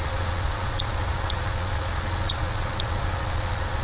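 Steady electrical hum on the recording line, with fainter higher overtones, and about five faint short clicks spread through it from a computer mouse.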